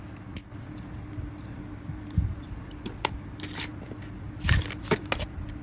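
Scissors snipping small bits off a paper template, a few short crisp snips, followed by paper and a thin foil sheet rustling as they are handled, the busiest rustling a little past the middle.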